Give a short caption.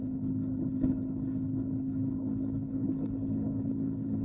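Yamaha NMAX 155 scooter's single-cylinder engine, fitted with a DS4 Daeng Sai4 aftermarket exhaust, running at steady revs under way.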